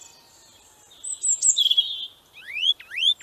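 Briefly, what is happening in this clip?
Songbirds singing in phrases of high chirps and trills, including a run of quick falling notes.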